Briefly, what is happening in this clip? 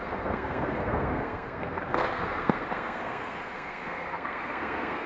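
Ice hockey play: a steady scraping hiss of skates on the ice.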